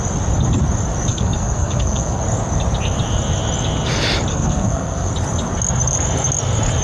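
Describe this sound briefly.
Evening chorus of crickets and other insects: a steady high-pitched trill.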